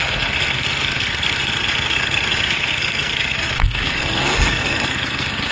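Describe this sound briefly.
Dirt bike engines running nearby, with rubbing and handling noise close to the microphone.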